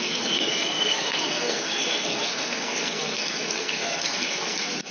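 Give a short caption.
Sliced onions sizzling steadily in hot oil in a nonstick frying pan as they brown, being stirred, with a few sharp clicks.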